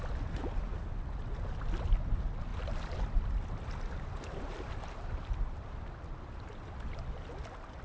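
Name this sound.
aquarium water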